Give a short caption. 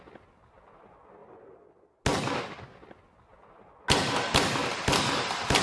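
Nerf Mega blaster firing foam darts, each shot a sharp crack with a long echoing tail.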